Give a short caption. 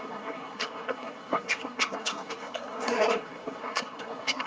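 A person eating noodles in broth with chopsticks: a few loud slurps.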